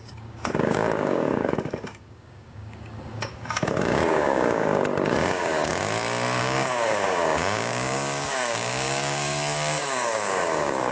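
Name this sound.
chainsaw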